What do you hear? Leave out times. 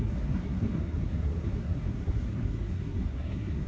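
Cabin noise of a Boeing 737 rolling down the runway just after touchdown: a steady low rumble, heard from inside the cabin.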